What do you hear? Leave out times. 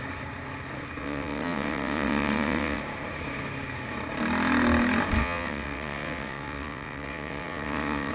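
Dirt bike engine running along a trail, repeatedly revving up and easing off.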